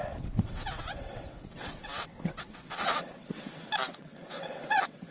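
XP Deus metal detector sounding off in Full Tones mode as its coil passes over a target: short warbling tones that shift in pitch, then a quick run of short beeps near the end.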